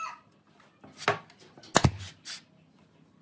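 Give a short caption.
Pneumatic brad nailer firing nails into hardwood frame strips: sharp shots scattered through, several in quick runs.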